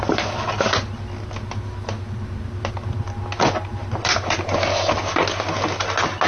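Clear plastic clamshell packaging being handled and pulled open: irregular sharp clicks and short crinkling rustles of stiff plastic.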